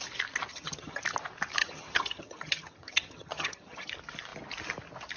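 Wet chewing and smacking mouth sounds, an irregular run of short clicks and smacks several times a second.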